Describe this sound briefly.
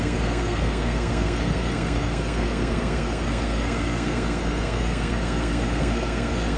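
A heavy rotator tow truck's diesel engine running steadily, an even drone that does not change.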